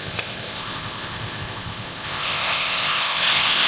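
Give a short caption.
Sliced onions, garlic and mushrooms sizzling in oil in a stainless steel pan as they are stirred, with scattered sharp clicks of the spatula knocking and scraping against the pan.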